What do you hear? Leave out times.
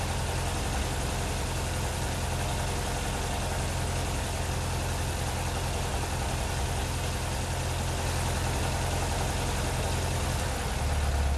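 Classic VW Beetle's air-cooled flat-four engine idling.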